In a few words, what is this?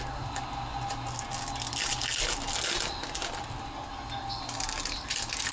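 wrapper tearing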